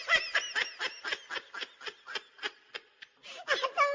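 A person laughing in a rapid run of high-pitched snickers, about five or six a second, loud at first, fading in the middle and picking up again near the end.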